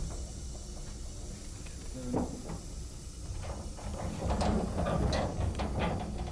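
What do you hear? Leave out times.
Handling noise from sacks of ginger being loaded onto a truck: two dull thumps.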